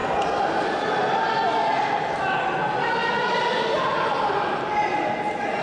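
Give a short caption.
Men shouting in a large echoing sports hall, coaches and spectators calling out during a combat sambo bout, with a few dull thuds of the fighters on the mat.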